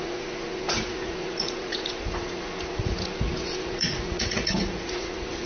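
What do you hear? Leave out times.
Metal fork and spoon clinking and scraping against a plate as instant noodles are eaten, with soft wet mouth sounds, over a steady low hum. The clinks are scattered.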